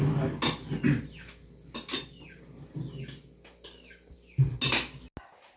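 Spoons and forks clinking and scraping on plates and a cooking pot during a meal, in scattered sharp clinks, the loudest about five seconds in.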